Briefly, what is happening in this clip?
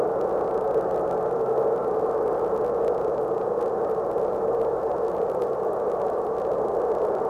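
Steady, muffled rushing noise of a tugboat underway, its engine and the water churning alongside the barge blended together with no distinct beat.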